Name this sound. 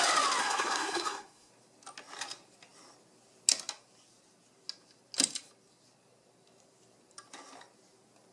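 sewing machine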